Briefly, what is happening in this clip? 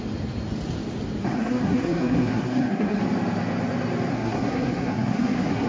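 A wood lathe running with a tool cutting into the spinning wooden vessel, a steady motor hum under the noise of the cut.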